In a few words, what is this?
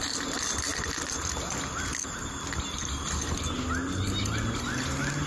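fishing lure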